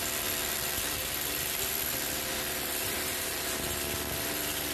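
Power drill running steadily without a break, boring into the masonry wall to fix the steel side track of a sectional garage door.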